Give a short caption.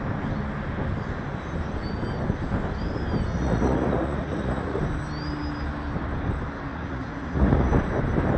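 Wind buffeting the microphone in gusts, with the faint whine of a small radio-controlled model airplane's motor rising and falling in pitch as it flies overhead.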